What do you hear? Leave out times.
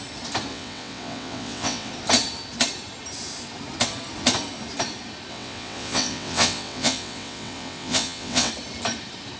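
Indian Railways LHB passenger coaches rolling slowly past on departure, their wheels clacking over rail joints in quick pairs and clusters over a steady running rumble.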